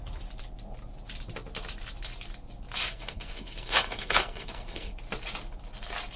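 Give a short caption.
Foil wrapper of a trading card pack crinkling and tearing as it is ripped open by hand, with cards rustling against each other.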